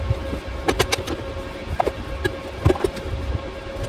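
A few sharp clicks and knocks of a rusty square steel tube being shifted and set in a portable metal band saw, the loudest knock near the end, over a faint steady hum.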